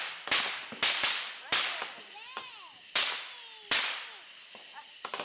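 Consumer fireworks cake firing: about ten sharp bangs at uneven intervals of half a second to a second, each with a short fading tail. Faint whistling tones rise and fall between the bangs, and a quick run of small crackles comes near the end.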